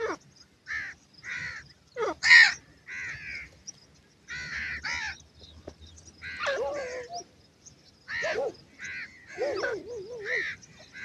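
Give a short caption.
Grey francolin giving a long, irregular series of short, harsh calls, several of them falling sharply in pitch.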